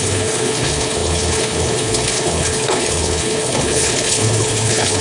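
Prawns with garlic butter sizzling steadily in a hot grill pan, with a single sharp click about three seconds in and a faint steady hum underneath.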